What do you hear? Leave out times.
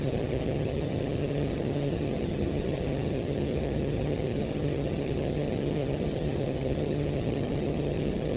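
Steady rushing of water pouring over a dam spillway, even and unbroken throughout.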